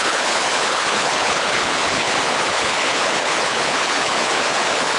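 Steady, even hiss of rushing water, with no distinct drops or splashes.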